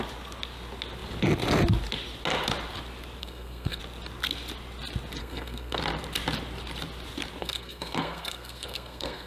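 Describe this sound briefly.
Clear plastic film crinkling and being snipped with scissors as the excess is trimmed, in a run of short crackles.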